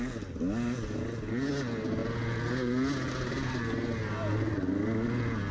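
Dirt bike engine heard from the rider's helmet camera, revving up and down with the throttle at low speed, its pitch rising and falling about once a second.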